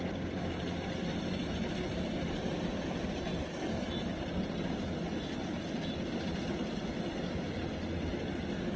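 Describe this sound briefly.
Kubota DC-105X rice combine harvester running under load, its diesel engine and threshing machinery giving a loud, steady drone that holds even throughout.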